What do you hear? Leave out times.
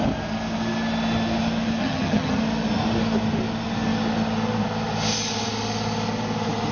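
Tatra 813 8x8 truck's diesel engine working hard under load as it climbs a steep dirt slope, a steady deep drone.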